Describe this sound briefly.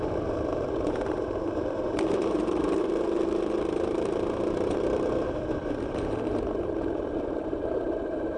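Motorcycle engine running, heard from on the bike.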